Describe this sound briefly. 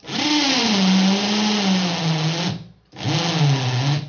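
Corded electric drill driving a hole saw into thick wood, running in three bursts with short stops between them. The motor whine sags in pitch as the saw bites, rising briefly each time it restarts.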